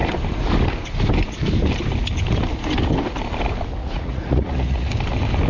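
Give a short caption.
Mountain bike riding fast down a loose gravel downhill trail: wind buffeting the action camera's microphone, with the tyres rumbling over stones and the bike rattling over bumps.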